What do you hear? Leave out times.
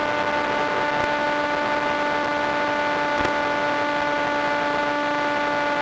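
Electric motor and propeller of an FPV aircraft running at steady throttle.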